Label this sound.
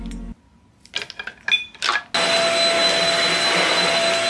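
electric motor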